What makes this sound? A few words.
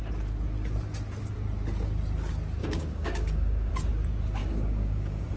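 boat engine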